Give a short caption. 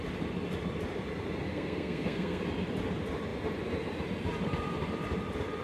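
Passenger coaches of an accelerating express train rolling past, with the rhythmic clickety-clack of their wheels over rail joints over a steady rumble.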